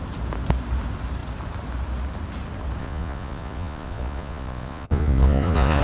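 Steady light rain falling on wet pavement, with a few drops ticking. About four and a half seconds in it cuts off abruptly into a louder, busier background.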